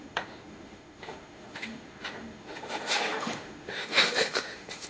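A cat's paw and claws tapping and scraping against a CRT monitor's screen and casing: a few scattered taps, then a quick run of sharp clicks and scrapes about three seconds in, loudest near four seconds.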